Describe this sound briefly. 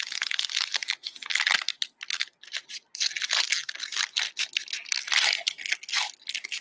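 Wrapper of a 2019-20 Panini Mosaic NBA trading card pack being torn open and crinkled in the hands.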